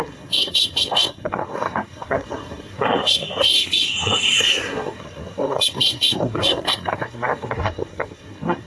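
Vehicle horns honking: a run of four quick beeps about half a second in, a longer horn blast in the middle, and another run of four quick beeps a few seconds later. Under them, wind buffets the microphone of a moving motorcycle.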